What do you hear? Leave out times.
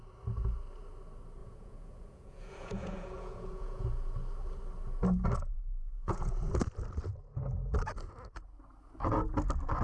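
Surf and whitewater splashing and sloshing against a surfboard, heard from a camera mounted on the board at the waterline, with heavy low rumbling as the water buffets it. The level surges and drops unevenly as waves wash past.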